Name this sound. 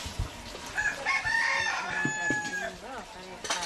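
rooster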